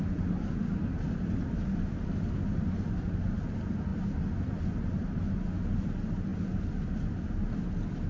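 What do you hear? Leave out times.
Steady low rumble of city street ambience, with no distinct events.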